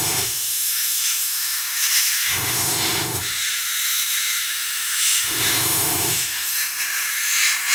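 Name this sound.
airbrush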